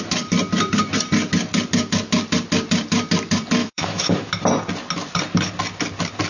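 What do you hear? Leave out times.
Wire balloon whisk beating instant coffee, sugar and water in a ceramic bowl, whipping it into dalgona foam.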